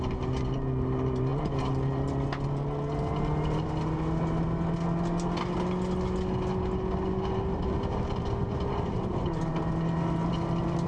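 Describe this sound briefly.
Rally car engine heard from inside the cabin, pulling hard along a gravel stage.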